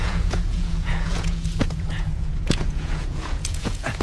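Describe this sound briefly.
Footsteps on a forest floor with scattered snaps and crackles of twigs and leaves.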